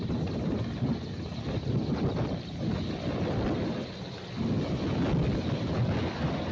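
Mil twin-turbine military transport helicopter lifting off and climbing away, its rotor and turbines giving a loud, dense, rushing roar with a pulsing low rumble.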